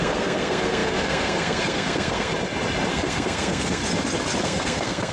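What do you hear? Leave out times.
A long freight train of open-top wagons rolling past at close range. The wheels give a steady rattle and clatter over the rails.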